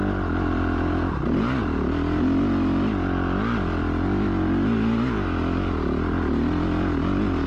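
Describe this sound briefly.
Dirt bike engine running under load as it works uphill through grass, revs rising and falling with the throttle.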